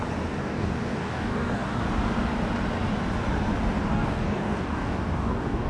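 A road vehicle going by: engine hum and tyre noise swell to a peak in the middle, then ease off, over steady outdoor noise.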